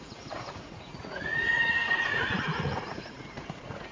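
A horse neighs once: a high call about two seconds long, starting about a second in, rising slightly at its start and then fading out.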